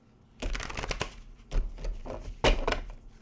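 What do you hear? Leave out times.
Deck of tarot cards being shuffled by hand.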